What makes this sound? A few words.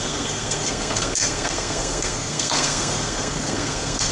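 pot stirring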